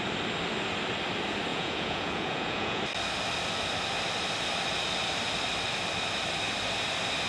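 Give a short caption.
Military aircraft engines running on a flight line: a steady turbine whine over a continuous roar, changing abruptly several times.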